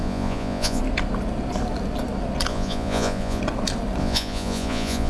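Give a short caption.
Close-miked eating sounds: biting and chewing soft, saucy food by hand, with many small wet clicks, over a steady low hum.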